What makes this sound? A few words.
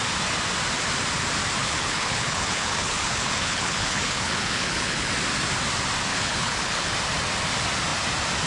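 geyser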